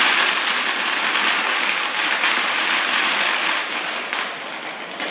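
A string of firecrackers going off outside: a dense, rapid crackle of many small bangs that starts abruptly and runs for about five seconds before dying away.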